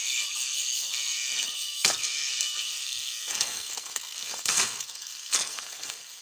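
Machete chopping at the base of a green bamboo stem: about seven sharp, irregularly spaced knocks. A steady high-pitched buzz runs under them.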